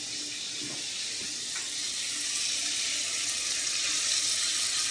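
Steady sizzle of food frying in butter in a pan, growing slightly louder.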